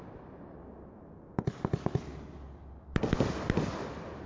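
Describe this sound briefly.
A 27-shot 500-gram aerial firework cake firing.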